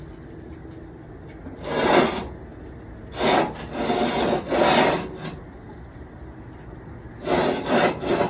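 Metal tool scraping inside a homemade wood-fired pizza oven, in short rough bouts about two, four to five, and eight seconds in.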